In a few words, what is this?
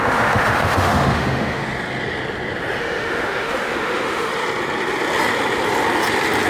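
office chair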